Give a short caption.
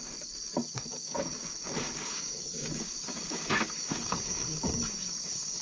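Insect chorus of crickets or katydids, a steady high-pitched shrill, with scattered small knocks and clicks.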